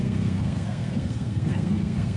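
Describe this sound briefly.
Several motor scooters and small motorbikes running at low speed close by, a steady engine drone, with people's voices calling and talking over it.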